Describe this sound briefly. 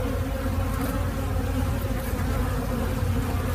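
Honeybees buzzing steadily as they fly in and out of the hive entrance on winter cleansing flights.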